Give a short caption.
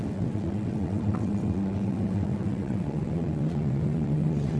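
Coffee vending machine running as it makes a latte.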